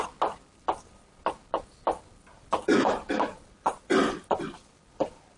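Writing on a lecture board: a quick, uneven run of sharp taps and short scratchy strokes, with two longer strokes in the middle.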